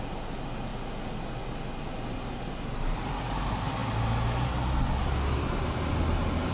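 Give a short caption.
Car running, heard from inside the cabin.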